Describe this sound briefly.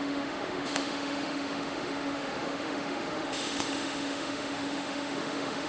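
TIG welding arc from an HTP Invertig 221 welder on round steel tube: a steady electrical buzz with a hiss over it. The higher part of the hiss shifts a few times, with faint clicks.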